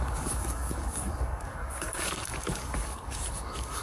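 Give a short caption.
Hands pushing and firming crumbly compost into a plant pot around a squash seedling: faint rustling and scraping with a few soft ticks, over a steady low rumble.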